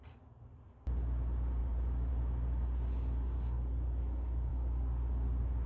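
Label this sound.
machinery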